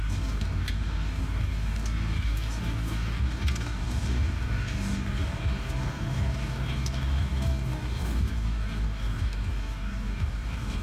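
Steady low drone of a 4x4's engine heard from inside the cabin as it crawls along a rough track. Scattered clicks and scrapes, fitting branches brushing the bodywork and windscreen, run through it.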